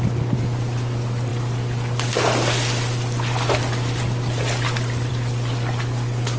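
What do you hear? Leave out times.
A dog splashing as it jumps into a backyard pool and paddles.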